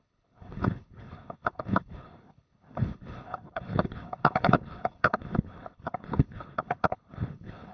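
Fly line being stripped in by hand on a fly rod, heard as irregular short scraping and rubbing pulls with sharp clicks, together with the angler's jacket sleeve brushing close to the camera. The pulls come thickest through the middle, with brief pauses between them.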